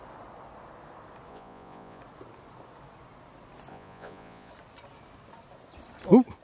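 Low, steady outdoor background with a few faint ticks. About five and a half seconds in, a handheld meter gives a short, high, steady beep, cut off by a man's sharp 'oop'.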